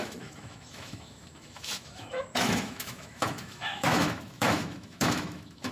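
Hammer nailing a corrugated galvanized iron sheet to its wooden frame: a few light taps at first, then steady blows about every half second from about two and a half seconds in, each with a short tinny ring from the sheet.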